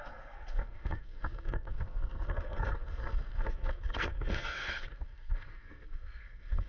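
Quick, heavy footsteps thudding irregularly on wooden stairs and floor. About four and a half seconds in comes a brief scraping rush.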